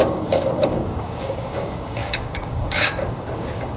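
Hand tools working on a metal motor mount: scattered faint metallic clicks and scraping as a wrench and socket are handled and fitted to the mounting bolt.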